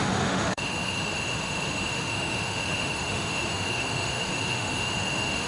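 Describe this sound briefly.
Steady running noise of carbon fibre winding machinery.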